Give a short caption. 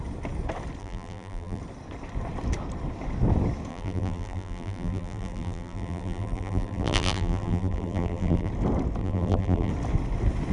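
Wind buffeting the microphone and the mountain bike rattling over a rough dirt trail at speed, a steady low rumble with a few sharp knocks from bumps.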